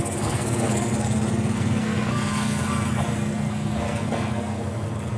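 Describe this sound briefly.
A small engine running steadily at idle: a constant hum with many overtones that does not change as the train moves off.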